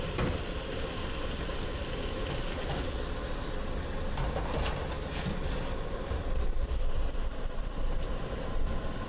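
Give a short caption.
Smash burger patties sizzling on a hot griddle, a steady hiss over a low rumble.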